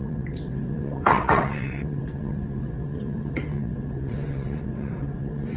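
Tableware clinks: a ceramic mug set down on a wooden table with two sharp knocks close together about a second in, then a lighter tap and a fork scraping on a plate. A steady low hum runs underneath.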